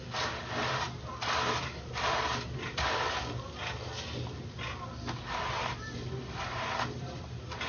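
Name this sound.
hair washing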